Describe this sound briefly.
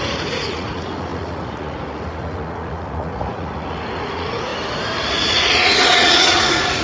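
Traxxas Stampede 4x4 brushless electric RC monster truck running around the lot.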